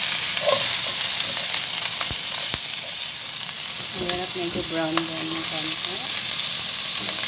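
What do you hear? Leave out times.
Beef chunks sizzling as they fry in a nonstick pot, stirred and turned with a silicone spatula, with scattered light scrapes and taps over a steady hiss.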